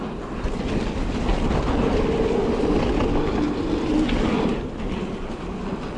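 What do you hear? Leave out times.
Mountain bike riding down a damp dirt singletrack: tyre rumble on dirt, rattles and knocks as it goes over bumps, and wind on the microphone. Several short, steady buzzes come and go through the ride.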